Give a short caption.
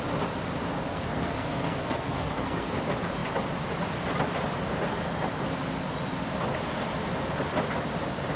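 Heavy diesel earthmoving machinery running steadily, most likely the Volvo EC380D excavator's engine working, with a shifting low engine hum and scattered sharp metallic clanks and knocks.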